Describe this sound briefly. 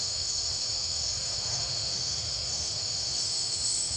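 Steady high-pitched chirring of insects, a continuous pulsing drone.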